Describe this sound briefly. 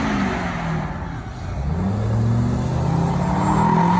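Pickup trucks doing burnouts. One engine is held at high revs with tyres spinning.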